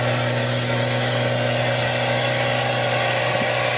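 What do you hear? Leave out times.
Tracked all-terrain vehicle's engine running under load.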